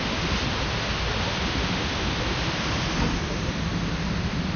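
Steady rush of falling water from the waterfalls pouring down an artificial volcano into a pool, an even hiss with no breaks.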